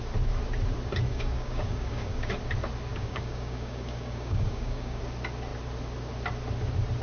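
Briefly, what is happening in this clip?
Hand screwdriver turning out the screws of a receiver chassis's sheet-metal bottom panel: small, irregular metallic clicks and ticks.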